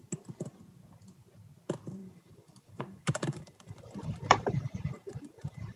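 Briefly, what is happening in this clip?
Typing on a computer keyboard.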